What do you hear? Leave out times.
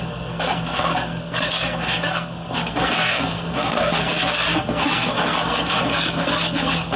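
Wire whisk stirring runny corn-cake batter in a bowl: repeated wet swishing and scraping strokes as the wires rub through the batter and along the bowl.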